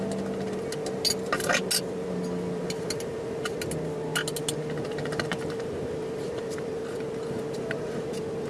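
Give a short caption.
Drywall knife and mud pan being worked, scraping and rubbing.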